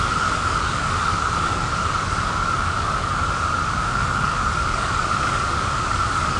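Chorus of Magicicada periodical cicadas: a steady, continuous drone from many males singing together, holding one pitch without a break.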